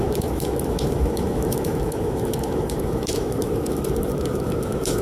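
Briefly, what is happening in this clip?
Steady low rushing noise with scattered sharp crackles and clicks throughout.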